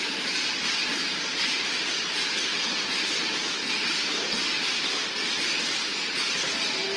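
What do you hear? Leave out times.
Freight train of old boxcars rolling past close by: a loud, steady noise of steel wheels running on the rails and the wagons rattling.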